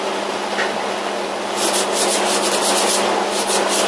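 Fingers rubbing in quick strokes across the surface of a gypsum-board panel model, starting about halfway in at roughly five strokes a second.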